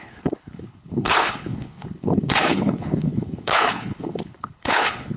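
Beretta 93R 9mm machine pistol fired on semi-automatic: four single shots about a second apart, each trailing off in a short echo.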